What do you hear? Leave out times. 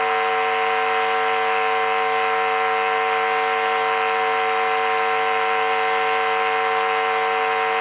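A steady, unchanging drone of many held tones at once.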